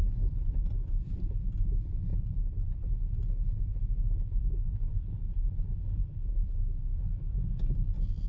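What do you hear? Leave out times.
Car driving slowly over a wet, slushy, rutted road: a steady low rumble of engine and tyres, with a few faint clicks.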